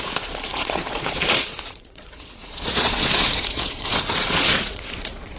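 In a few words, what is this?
plastic bag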